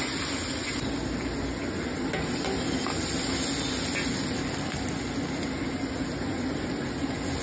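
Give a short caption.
Street-stall wok cooking over a gas burner: a steady burner noise with frying sizzle, and a ladle knocking and scraping on the wok.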